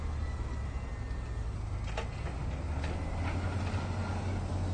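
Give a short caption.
Heavy diesel engines of earthmoving machinery running steadily with a deep drone, with a few sharp knocks and clanks along the way.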